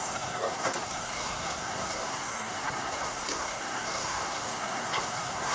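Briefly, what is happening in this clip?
A few sharp clicks and knocks of tie-down strap hardware handled at a snowmobile's rear bumper.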